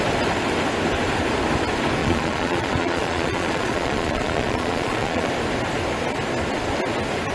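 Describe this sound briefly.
Small spring-fed brook running fast over shallow riffles.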